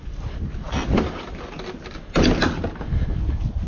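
A white vinyl fence gate being handled and pulled shut: a light knock about a second in, then a louder rattling clatter of the gate and its latch a little past halfway.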